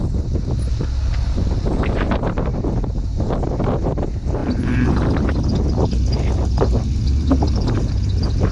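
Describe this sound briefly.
Off-road rock-crawling buggy's engine running as it climbs a steep slickrock ledge, with scattered sharp knocks throughout. A steady low rumble of wind on the microphone lies under it all.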